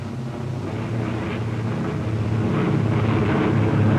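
Piston-engine propeller aircraft droning steadily in flight, growing gradually louder.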